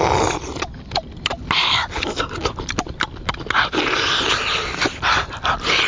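Close-up eating sounds of a man sucking and chewing cooked turtle meat from the shell: wet slurping and sucking, broken by many quick lip smacks.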